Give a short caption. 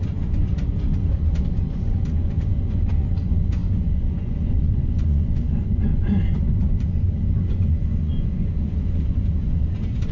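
Low-floor tram running along its track, heard from inside the car: a steady low rumble with scattered light clicks and rattles.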